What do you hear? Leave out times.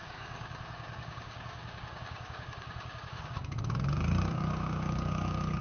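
Cummins Onan QG 2500 LP RV generator being started.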